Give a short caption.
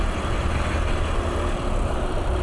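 Motorcycle engine running steadily at a low, even note, with no revving, amid traffic noise.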